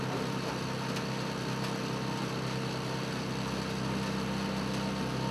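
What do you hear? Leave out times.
Small gasoline engine on a Tow Vac tow-behind vacuum sweeper running steadily.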